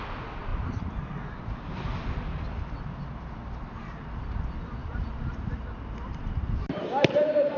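Steady low rumble of wind on the microphone, with faint, indistinct voices from a team huddle on a football pitch. Near the end a single sharp thud of a football being kicked.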